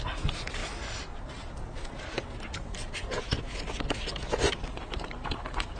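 Close-miked mukbang eating sounds: swallows from a glass mug, then wet chewing and lip-smacking on fatty braised pork, with irregular sticky clicks and squelches throughout.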